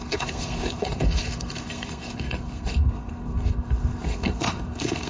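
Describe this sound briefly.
Handling noise from VHS tapes and their paper coupon inserts.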